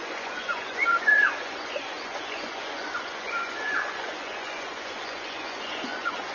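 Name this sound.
stream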